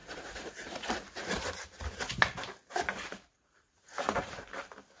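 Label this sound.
cardboard box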